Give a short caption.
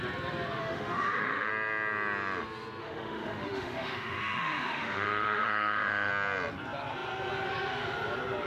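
Calves mooing.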